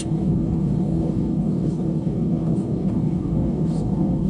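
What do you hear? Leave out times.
Airbus A320 cabin during taxi.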